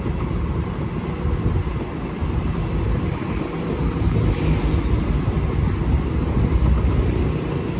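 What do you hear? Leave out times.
Tracked excavator's diesel engine running steadily while its hydraulics lower a concrete pipe on a strap into a trench.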